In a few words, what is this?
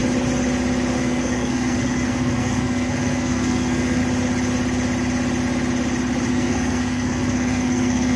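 machine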